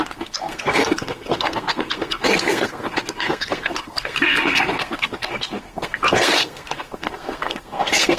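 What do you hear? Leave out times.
Noodles being slurped and chewed, in irregular loud sucking slurps with short pauses between them.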